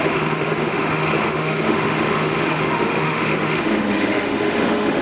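Two Zetor tractors' diesel engines running hard under load in a tractor pull, a steady, loud drone. About four seconds in, the deep steady note drops away while engine noise carries on.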